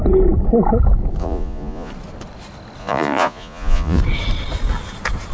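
Muffled water sound heard through a camera held under the surface, then the camera comes out of the water: a loud handling knock about two and a half seconds in, followed by wind on the microphone.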